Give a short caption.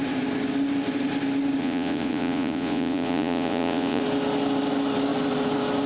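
An engine running steadily at constant speed: an even drone with a steady hum.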